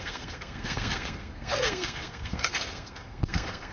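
Children bouncing and landing on a trampoline mat, a few irregular thumps and knocks. A short falling vocal sound comes about two seconds in.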